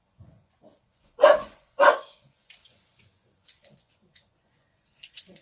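A dog barking twice, loudly, about half a second apart, followed by a few faint ticks and taps.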